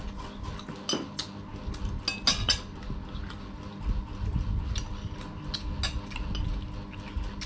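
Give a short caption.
Children eating a meal of rice and pork chops: spoons clinking and scraping on plates, with chewing and mouth sounds.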